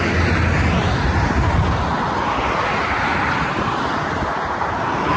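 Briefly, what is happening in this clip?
Road traffic on a highway.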